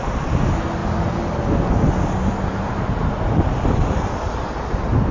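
Street traffic going by: car engines and tyres with an approaching city bus, a steady low rumble with wind buffeting the microphone.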